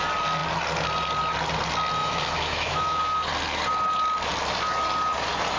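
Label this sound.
reversing alarm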